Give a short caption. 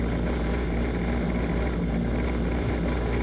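Dirt-track race car's engine idling steadily, heard loud from inside the cockpit, with no revving.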